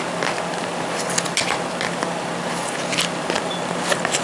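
Pokémon trading cards in plastic sleeves being handled and shuffled by hand: an irregular scatter of light clicks and taps.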